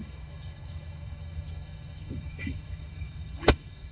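A golf club striking a golf ball once on a swing: a single sharp, short click near the end, over a faint steady background hum.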